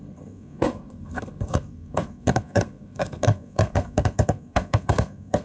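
Fingers tapping on a Funko Pop cardboard box with a plastic window, giving sharp dry taps. A few spaced taps at first, then quickening into a rapid irregular run in the second half.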